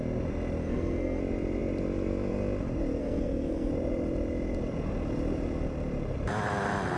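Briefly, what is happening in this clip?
Husqvarna FE350's single-cylinder four-stroke engine running under load on a dirt trail, its pitch rising and falling with throttle and gear changes.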